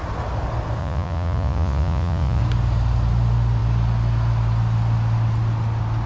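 Low engine rumble of a road vehicle passing by, swelling to a peak about halfway through and then fading away.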